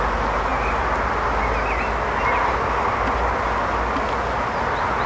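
Honeybee colony buzzing steadily from an open hive with its brood frames exposed.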